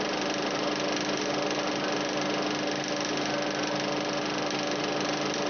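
Film projector running: a steady mechanical whirr and fine clatter over a constant low hum.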